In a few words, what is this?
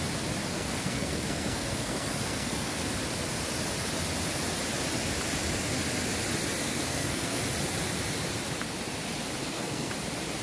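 waterfall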